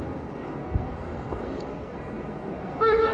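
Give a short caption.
Taekwondo arena crowd hubbub from the match broadcast.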